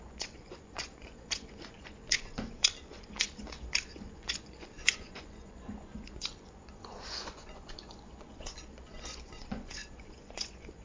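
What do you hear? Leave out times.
Close-miked eating sounds.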